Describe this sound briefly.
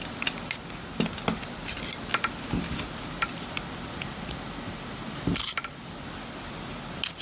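Light metallic clicks and ticks of small parts and tools being handled as a shim and E-ring are fitted to the burst-fire mechanism of a gas blowback airsoft rifle.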